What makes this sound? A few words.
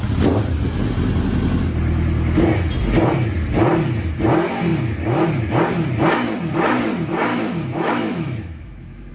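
motorcycle engine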